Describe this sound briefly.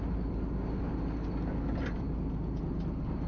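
A boat engine running steadily with a low rumble, under a few faint scattered clicks.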